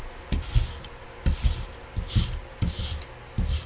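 A stack of trading cards being handled on a tabletop: soft knocks, each followed by a papery swish, about five times in a steady rhythm roughly once a second.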